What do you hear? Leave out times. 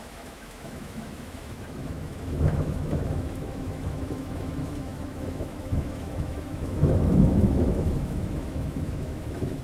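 Steady heavy rain with a long roll of thunder.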